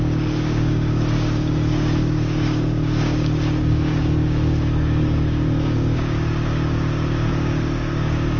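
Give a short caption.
An engine running at a steady speed.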